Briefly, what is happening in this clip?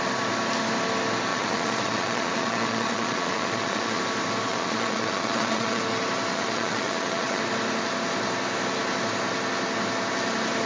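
Heavy diesel engines of a concrete mixer truck and a truck-mounted concrete pump running steadily at constant speed, a dense unchanging hum.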